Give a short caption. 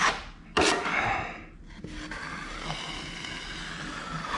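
Steel drywall knife scraping along an inside corner, pressing paper joint tape into wet joint compound: a few quick scraping strokes.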